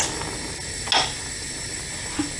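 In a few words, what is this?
kitchen tap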